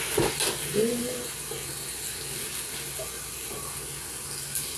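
Bacon-wrapped chicken sizzling steadily in a flip waffle maker while the grease drains out. There are a couple of sharp clicks about half a second in and another near the end.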